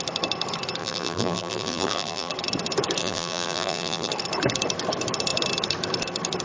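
Spinning reel clicking rapidly and a little unevenly while a hooked king mackerel is played on a heavily bent rod.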